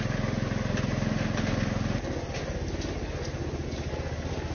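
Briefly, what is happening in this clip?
Motorcycle engine pulling an odong odong trolley, running steadily at low speed with an even low drone. People's voices are heard here and there over it.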